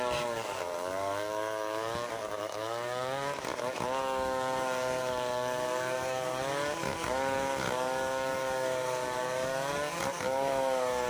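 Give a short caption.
Stihl MS 381 two-stroke chainsaw cutting through a thick rain-tree log at high revs, its pitch repeatedly dipping and recovering as the chain loads up in the cut.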